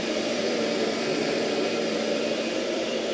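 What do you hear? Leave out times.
Kirby upright vacuum with its carpet shampoo head attached, motor running steadily as it is pushed over the carpet to pull up more dirty sludge: a constant motor hum with a rushing airflow.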